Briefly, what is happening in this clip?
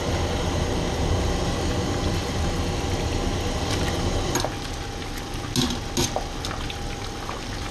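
A pot of boiling water with cabbage leaves in it bubbles steadily under a faint hum, with a few sharp clinks as the leaves are lifted out with a wire skimmer.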